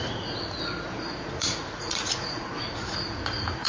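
A few faint, sharp clicks and light taps, one about one and a half seconds in and a quick cluster just after, with a faint high chirping in the background.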